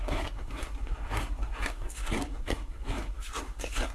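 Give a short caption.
Carbonated ice coated in matcha powder being bitten and chewed close to a clip-on microphone: continuous crunching and crackling.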